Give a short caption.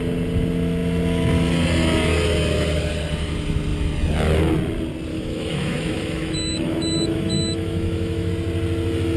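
Align T-Rex 550E electric RC helicopter in flight: a steady whine from its Kontronik motor and spinning rotor, its pitch shifting a little as head speed changes.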